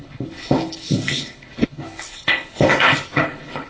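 Knocks, clatter and scraping of two large RC car speed controllers, a Hobbywing MAX4 and a Castle XLX2, being handled and set down on a table. Their metal cases and heat sinks bump and ring briefly, with the loudest knock about three seconds in.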